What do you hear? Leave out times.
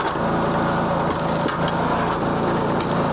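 Super Split kinetic log splitter running, its small gasoline engine and flywheel making a steady drone, with sharp cracks and splintering at irregular intervals as firewood rounds are split.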